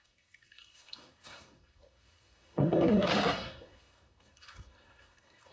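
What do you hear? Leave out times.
Water splashing and dripping in a basin as fish are rinsed and handled.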